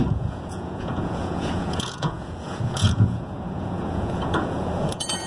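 Ratcheting box-end wrench turning the tension bolt of a mobile home tie-down anchor, its ratchet clicking at scattered moments and in a quick run of clicks near the end. The bolt is being tightened so that its square head pulls into the square opening of the anchor head.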